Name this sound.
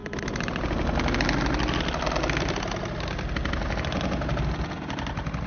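pigeon wings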